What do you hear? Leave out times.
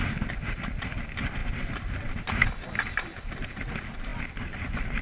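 Handling noise from a camera clipped to a trumpet held at rest.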